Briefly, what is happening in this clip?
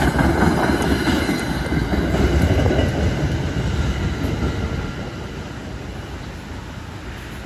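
Diesel-hauled commuter train rolling past on the rails.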